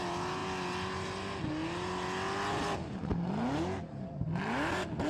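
Holden VL Commodore doing a burnout: the engine is held at high revs with the rear tyres spinning on the tarmac, then from about halfway the revs fall and climb again several times as the throttle is pumped.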